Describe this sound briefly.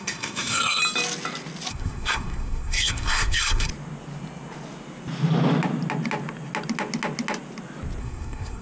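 Metal hand tools and sockets clinking and rattling while the water pump cover is bolted back on, ringing briefly.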